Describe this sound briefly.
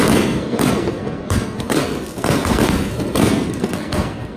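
Street fireworks going off without a break: a rapid, dense run of bangs and crackling firecracker reports.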